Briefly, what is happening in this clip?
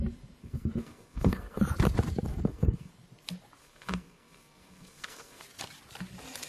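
Handling noise picked up by a lectern microphone.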